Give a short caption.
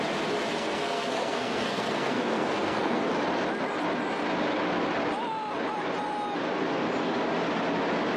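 Loud, steady roar of many racing engines running together with no break.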